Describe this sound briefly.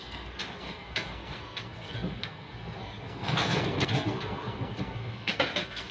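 Inside an Indian Railways AC sleeper coach.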